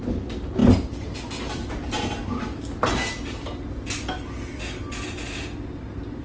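Tableware at a hot-pot meal: bowls, chopsticks and a ladle knocking against dishes and the steel pot, a few separate clinks and knocks.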